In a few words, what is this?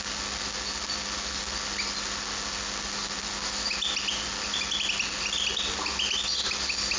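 goldfinch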